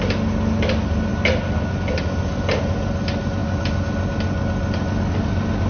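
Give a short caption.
Diesel tipper dump truck's engine running steadily.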